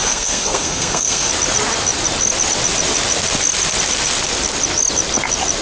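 Insect chirping in a steady run of short, high pulses over a soft background hiss, with a short bird call right at the start.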